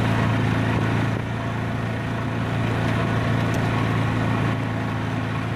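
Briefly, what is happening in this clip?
Engine of a small off-road utility vehicle running steadily as it drives along a grass trail, a low even hum that grows gradually fainter.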